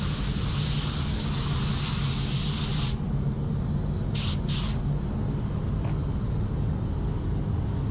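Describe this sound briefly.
Iwata W300 gravity-feed spot-repair spray gun hissing steadily at 2 bar as it lays down clear coat.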